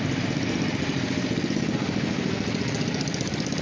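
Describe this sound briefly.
Samosas deep-frying in a large wok of bubbling oil: a steady sizzle over a continuous low rumble with a fast flutter.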